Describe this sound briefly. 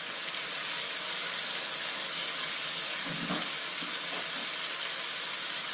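Raw chicken pieces sizzling steadily as they fry in a wok.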